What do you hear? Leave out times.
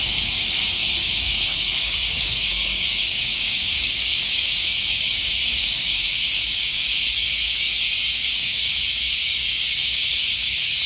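A chorus of cicadas making an unbroken, loud, high-pitched sizzling hiss.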